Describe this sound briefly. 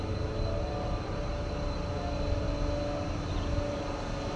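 A spinning chair-swing ride in motion: wind buffeting the microphone as the ride goes round, over a steady mechanical whine.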